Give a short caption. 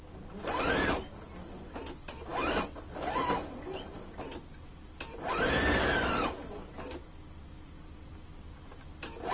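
Husqvarna Viking electric sewing machine stitching in several short runs, its motor whine rising as it speeds up and falling away as it stops.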